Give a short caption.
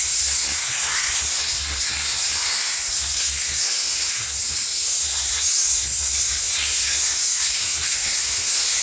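Steam jet gun of a diesel-heated steam cleaner spraying steam: a steady, loud hiss with an uneven low rumble underneath.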